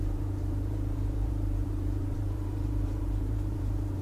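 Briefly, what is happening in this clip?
Steady low hum of room noise with no speech.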